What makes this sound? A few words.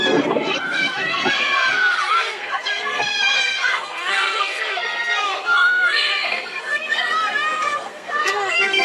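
crowd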